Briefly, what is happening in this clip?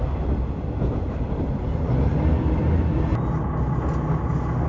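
KiHa 110 series diesel railcar running, heard from inside the passenger car: a steady low rumble of engine and wheels on the rails.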